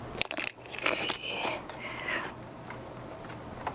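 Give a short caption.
Hands pulling the plastic pre-amp-to-power-amp jumper plugs out of the rear sockets of an NAD 3020 amplifier: scattered clicks, scrapes and rustling of plugs and cables being handled.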